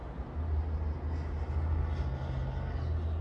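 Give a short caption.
Steady low rumble of road traffic.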